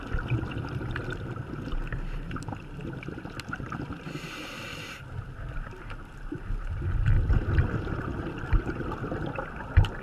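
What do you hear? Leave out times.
Scuba diver breathing through a regulator underwater.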